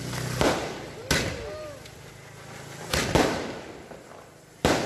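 Diwali aerial fireworks bursting overhead: about five sharp bangs, two of them close together about three seconds in, each trailing off into crackle.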